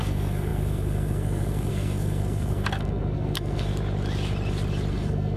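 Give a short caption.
A fishing cutter's engine running with a steady low drone.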